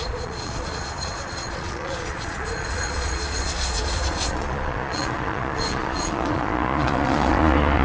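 Damp sponge rubbing over the unglazed foot of a bisque mug, wiping excess black underglaze off the stamped maker's mark. A low rumble grows louder near the end.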